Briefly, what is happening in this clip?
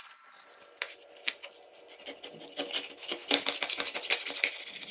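Kitchen knife cutting a whole trout into pieces on a wooden cutting board.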